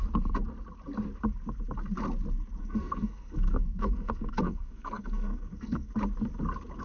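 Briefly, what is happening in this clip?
Small boat out on the water: irregular splashes and knocks against the hull over a steady low rumble.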